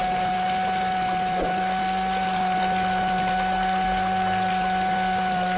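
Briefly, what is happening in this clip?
Small electric water pump of a DIY model running with a steady whine and water flowing.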